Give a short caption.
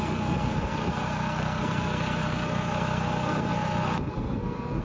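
Engine running steadily with a low, even hum.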